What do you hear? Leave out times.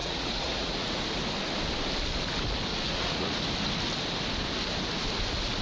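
Whitewater rapid rushing: a steady, unbroken noise of churning river water, heard from a kayak running the rapid.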